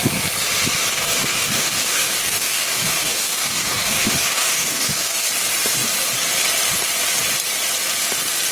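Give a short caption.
Fish fillets frying in a cast-iron Dutch oven over an open wood fire.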